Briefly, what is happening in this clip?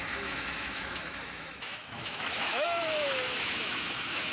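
People's voices over a loud, steady rushing noise.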